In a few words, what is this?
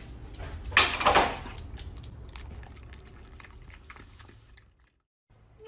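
food packaging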